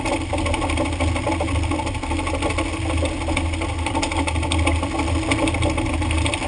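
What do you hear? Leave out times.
Tuna boat's engine running steadily, a low drone, under a hiss of spraying water and sea, with a few faint knocks late on.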